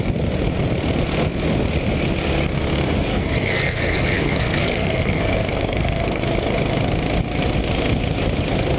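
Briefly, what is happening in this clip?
Racing go-kart engine at speed, picked up by an onboard camera, with heavy wind rush on the microphone. The engine note rises and falls faintly as the kart goes through the corners.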